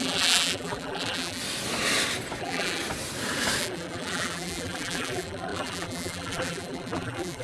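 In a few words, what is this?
steam locomotive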